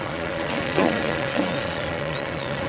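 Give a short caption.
Boat engine running steadily with a low hum.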